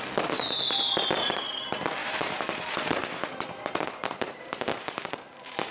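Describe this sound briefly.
Consumer fireworks going off on a street: a dense run of sharp cracks and bangs throughout.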